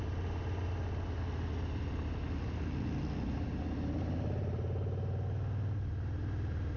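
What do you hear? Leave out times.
Harley-Davidson Milwaukee-Eight V-twin motorcycle engine running under way, its low note swelling and easing a few times as the throttle opens and closes.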